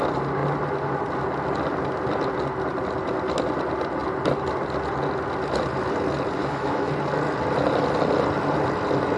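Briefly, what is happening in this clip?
Steady rumbling noise of a bicycle ride picked up by a camera on the handlebar stem: tyre and wind noise.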